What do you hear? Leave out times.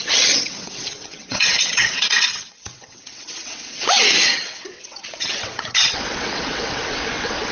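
A fork clinking and scraping on a ceramic plate.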